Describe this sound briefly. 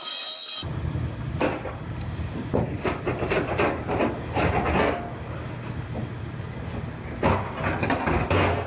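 Air cut-off tool with a small abrasive wheel whining and squealing as it cuts through a car's sheet-steel quarter panel, in several separate stretches. In between come sharp knocks and metal clatter.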